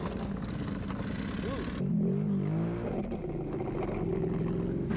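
ATV engine revving up and down as the quad drives through mud and water, with a cut about two seconds in to another run, where the engine keeps revving under load.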